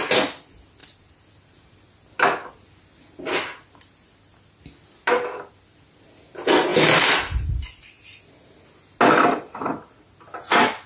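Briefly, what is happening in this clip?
Small plastic Sylvanian Families school tables and chairs being set down one by one in a plastic dollhouse: a scattered series of light plastic clacks and taps, in ones and short clusters, with pauses between them.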